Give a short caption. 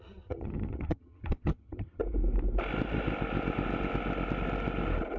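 Electric starter cranking a glow-plug nitro model boat engine.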